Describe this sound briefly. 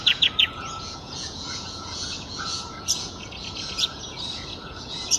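Brown honeyeater singing.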